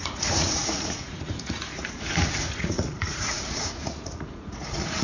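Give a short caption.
Raw chicken pieces and sweet potato chunks stirred with a saute spoon in a stainless steel mixing bowl to coat them in oil and seasoning: irregular wet squishing and shuffling, with a few light knocks of the spoon against the bowl.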